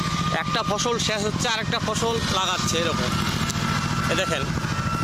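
A small engine running steadily with a low rumble, while people talk over it.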